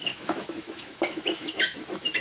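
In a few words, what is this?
oil pastel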